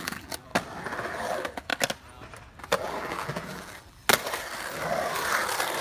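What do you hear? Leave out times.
Skateboard wheels rolling over a concrete bowl, the rumble swelling and fading as the rider carves up and down the walls.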